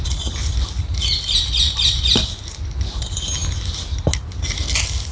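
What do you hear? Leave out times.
Small metal hand hoe scraping and chopping through loose compost soil and dry leaves, with a few sharp clicks where the blade strikes.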